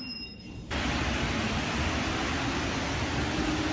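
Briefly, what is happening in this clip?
Paris Métro train running along the platform.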